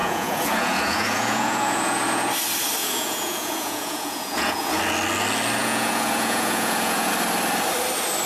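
Tatra 815 6x6 truck's diesel engine revving hard twice as the truck churns in deep mud. Each time a high whine climbs with the revs and then sinks away.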